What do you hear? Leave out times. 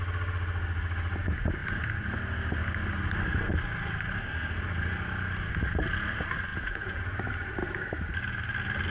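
Engines running steadily, from a motorcycle idling and a small tractor's diesel working in the mud close by, with many scattered sharp knocks and clatters.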